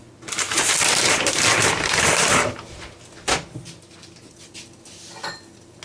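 Plastic bag of shredded cheese crinkling for about two seconds, then a single light tap and faint rustles as the cheese is spread by hand.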